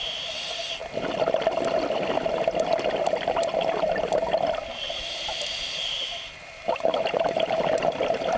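Scuba diver breathing through a regulator underwater: a short hissing inhale followed by a long stream of bubbling exhaust, twice over, with a third inhale starting at the end.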